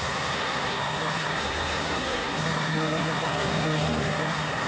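Chiltern Railways diesel multiple unit's underfloor diesel engines running under power as the train pulls out and passes below, a steady low engine note that grows louder about halfway through.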